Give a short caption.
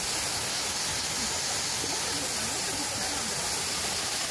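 Waterfall plunging into a rock pool: a steady rushing hiss of falling water.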